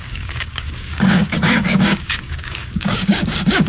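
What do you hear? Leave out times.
Farrier's hoof rasp filing a horse's hoof, in runs of rough back-and-forth strokes with short pauses between them.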